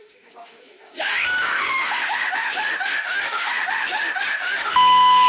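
A group of people suddenly bursts into loud screaming and laughter about a second in, and it keeps going. Near the end a loud steady beep tone lasts about half a second.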